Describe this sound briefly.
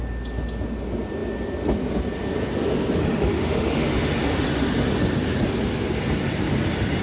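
Polregio EN57 electric multiple unit passing close: a loud rolling rumble of wheels on rail.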